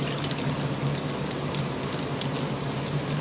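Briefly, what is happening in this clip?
Thin plastic fish-shipping bags crinkling and rustling as they are opened and emptied into an aquarium, with small splashes of water and scattered clicks, over a steady low hum.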